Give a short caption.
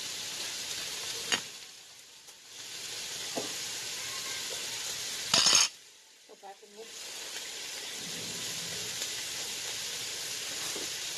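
Pieces of ribeye steak sizzling in a hot frying pan over a gas burner.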